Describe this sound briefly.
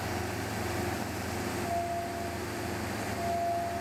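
Diesel engines of concrete pump trucks and paving machinery running steadily as a low drone.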